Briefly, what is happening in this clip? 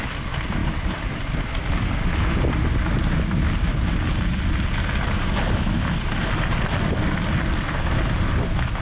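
Steady wind buffeting and rushing over the microphone of a camera on a moving bicycle, with tyre and trail noise and scattered small clicks underneath.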